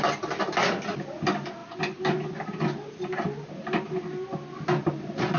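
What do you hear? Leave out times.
Irregular plastic clicks and knocks as the fill valve and flush valve inside a Kale concealed toilet cistern are handled and fitted back into place by hand.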